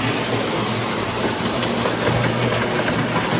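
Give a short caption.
Toy trains running on a model railroad layout: a steady, continuous rattle of wheels on the track.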